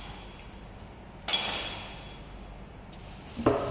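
A sharp clink with a short ringing tone that fades, about one and a half seconds in, then a duller knock, twice in quick succession, near the end.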